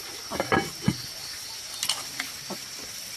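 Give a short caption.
Kitchen work sounds: utensils and dishes clinking and knocking now and then, with some liquid sounds, in short scattered clicks and knocks rather than any steady noise.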